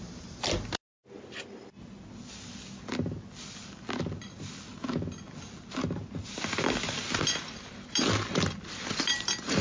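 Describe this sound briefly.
Hands squeezing and kneading slime, giving a long run of dense crackles and pops.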